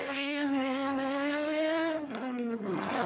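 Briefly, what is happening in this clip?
A modified car's engine accelerating hard.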